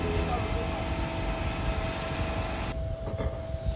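A steady mechanical whirring hiss with a constant hum-tone, under a man's drawn-out voice that trails off just after the start. The hiss cuts off abruptly about three seconds in, leaving quieter room sound.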